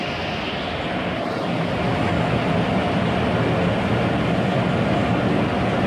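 Car wash tunnel's air-dryer blowers running: a steady loud rush of air with a constant whine.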